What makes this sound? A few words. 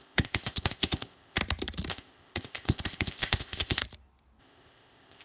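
keyboard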